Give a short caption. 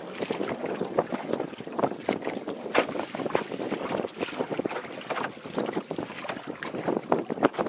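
Small waves lapping and slapping irregularly against the hull of a moving Old Town Saranac 146 canoe, with wind buffeting the microphone.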